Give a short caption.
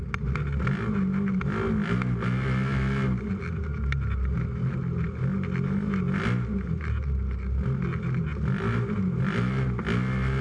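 Racing UTV engine heard from inside the cab, revving up and dropping off again and again as the throttle is worked, with a few sharp knocks from the chassis.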